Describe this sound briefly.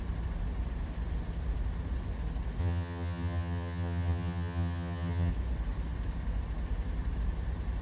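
Heavy diesel engines rumbling steadily at low revs.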